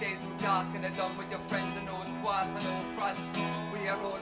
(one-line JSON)
{"title": "Rue Vian", "date": "2011-10-21 11:58:00", "description": "A Band of Buriers / Happening N°1 / part 3", "latitude": "43.29", "longitude": "5.38", "altitude": "47", "timezone": "Europe/Paris"}